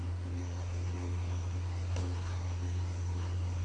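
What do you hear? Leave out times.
A steady low hum, with a few faint clicks of a metal spoon against an aluminium pot as soup is stirred slowly.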